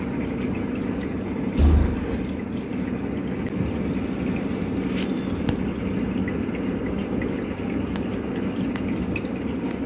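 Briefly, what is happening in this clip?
Steady water ambience, running and trickling.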